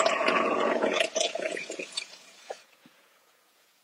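Wet clay and slip squelching under the potter's hands at the wheel, with small clicks and a faint steady tone underneath. It fades out about three seconds in, leaving near silence.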